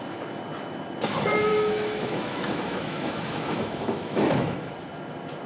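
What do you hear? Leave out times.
Passenger doors of a JR Kyushu 303 series electric train closing.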